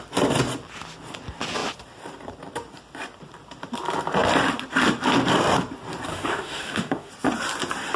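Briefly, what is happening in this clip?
Scissors cutting through packing tape on a cardboard box.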